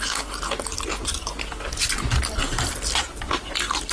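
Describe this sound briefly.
A man chewing and biting into masala chicken close to the microphone, with irregular sharp wet smacks and crunches throughout.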